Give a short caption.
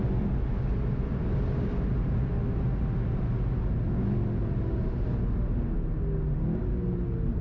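VW Golf 7 GTI TCR's turbocharged 2.0-litre four-cylinder heard from inside the cabin under hard acceleration.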